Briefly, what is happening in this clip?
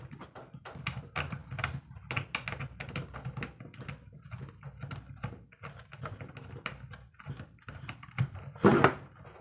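Irregular small plastic clicks and taps as an action camera in its plastic housing is handled and fitted onto a bicycle helmet mount.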